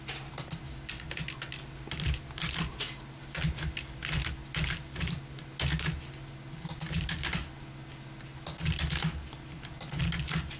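Computer keyboard keys pressed in irregular clusters of faint clicks as shortcut keys are used, over a low steady hum.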